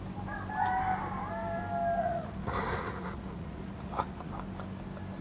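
A rooster crowing once, a single drawn-out cock-a-doodle-doo of about two seconds that drops in pitch at the end.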